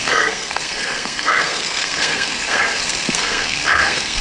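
A mountain biker breathing hard, about one breath every second or so, over the steady rustle of knobby tyres rolling on a leaf-covered dirt trail, with a few light clicks and rattles from the bike and some low thumps near the end.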